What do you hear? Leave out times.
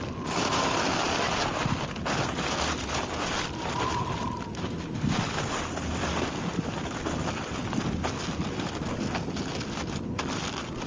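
Aluminium foil being crumpled and pressed by hand around a whole lamb, crinkling and crackling.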